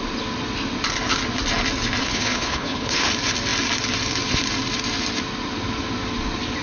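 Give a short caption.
Wire-feed (MIG-type) welder welding a bracket onto a steel pipe: two bursts of steady crackling and hissing from the arc.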